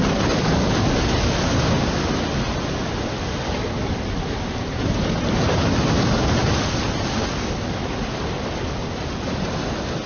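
Ocean surf: a steady wash of waves with two louder surges, about half a second in and again around six seconds in.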